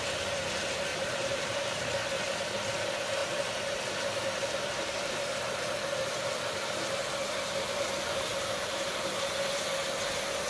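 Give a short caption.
Stainless-steel electric water pump running steadily to drive a microbubble aerator. It gives a constant hum with a steady hiss over it.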